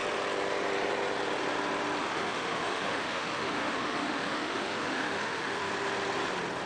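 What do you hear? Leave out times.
Hayter Harrier 48 lawn mower's petrol engine running at a steady speed.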